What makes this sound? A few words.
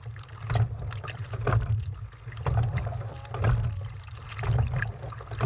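paddling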